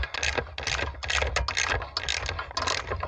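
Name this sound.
ratchet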